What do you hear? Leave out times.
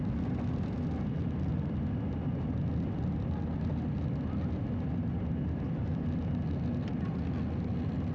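Airbus A320 at takeoff power, heard inside the cabin: a loud, steady rumble of engine and airflow noise as the jet rolls down the runway, lifts off and climbs.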